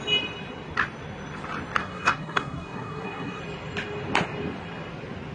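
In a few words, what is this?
plastic bottle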